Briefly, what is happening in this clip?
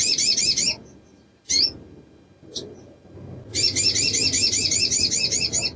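Female olive-backed sunbird calling in breeding condition, the call used to lure males.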